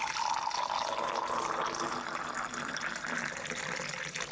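Water being poured into a ceramic mug, a steady splashing pour whose pitch rises as the mug fills, stopping abruptly near the end.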